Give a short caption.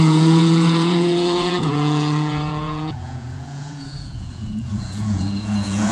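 Rally cars at full throttle on a stage, coming through one after another. Each engine's note climbs steeply and drops back at every upshift, and the sound swells as a car approaches and fades as it goes.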